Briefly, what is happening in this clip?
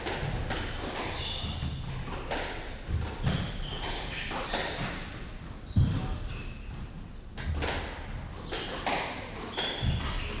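Squash rally: repeated sharp impacts of the ball off rackets and the court walls, irregularly spaced, in a large echoing hall.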